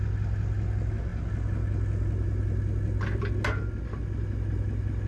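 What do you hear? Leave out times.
A few light knocks and rattles.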